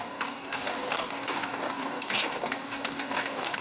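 Stainless-steel cup-filling machine dosing rice pudding into pots: irregular sharp mechanical clicks and clacks over a steady low hum.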